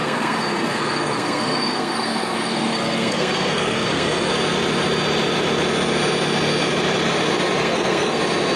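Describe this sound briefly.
Sanitaire SC679J commercial upright vacuum cleaner running on carpet.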